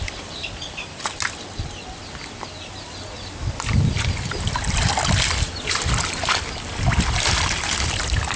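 A cast net being hauled up out of a pond by its rope. From about three and a half seconds in, water splashes and trickles off the mesh as the net comes up at the bank's edge.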